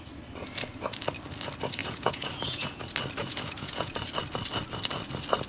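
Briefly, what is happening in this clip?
Stone roller grinding soaked matar dal, ginger and green chillies on a grooved stone slab (shil-nora).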